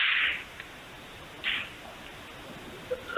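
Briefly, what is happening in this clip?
Snooker balls clicking and knocking on a match table.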